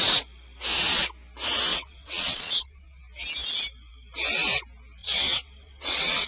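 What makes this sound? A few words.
barn owl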